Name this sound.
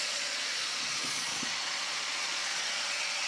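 angle grinder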